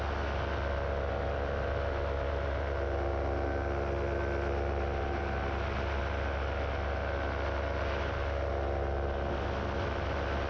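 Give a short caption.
Ultralight aircraft's engine and propeller droning steadily in cruise flight.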